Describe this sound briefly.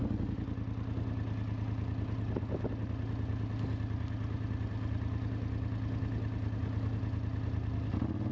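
Engines of off-road 4x4 vehicles and an ATV running steadily as they climb.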